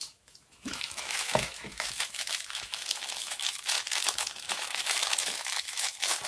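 Paper wrapping crinkling and rustling as it is unfolded by hand. It is a dense, continuous crackle from about half a second in, with a couple of light knocks just before.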